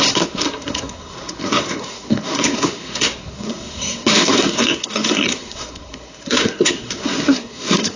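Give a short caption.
Window air conditioner's plastic coil shroud and housing parts clicking and knocking as they are handled and fitted back onto the unit's chassis. The knocks come irregularly.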